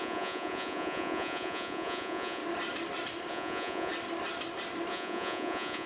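Power hammer forging a red-hot steel bar with a fast, steady run of blows, several a second.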